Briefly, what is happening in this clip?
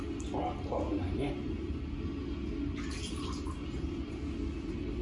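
Steady low rushing noise of a small tiled bathroom.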